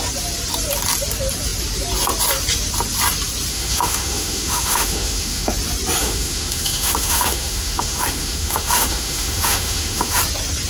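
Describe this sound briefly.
Chef's knife slicing bell peppers on a wooden cutting board.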